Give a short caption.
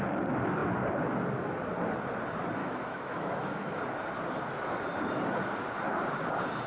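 Jet noise from a JF-17 Thunder fighter's single Klimov RD-93 turbofan during a flying display.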